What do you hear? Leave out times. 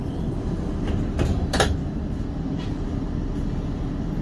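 Steady low rumble inside a light rail tram standing at a stop.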